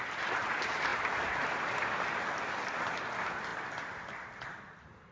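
Audience applauding, a dense patter of many hands that starts at once, holds steady, then dies away over the last second or so.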